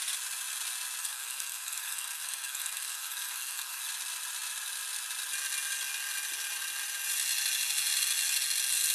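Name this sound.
automaton gears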